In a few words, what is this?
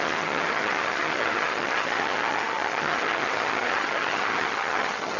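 audience applause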